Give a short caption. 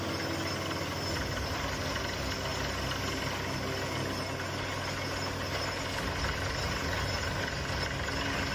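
Truck-mounted borewell drilling rig running under load while drilling, a loud, steady mechanical drone.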